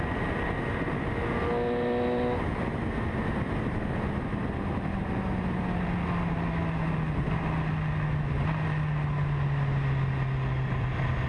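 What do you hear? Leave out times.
Motorcycle engine under way with steady wind rush. The engine note slowly falls as the bike slows.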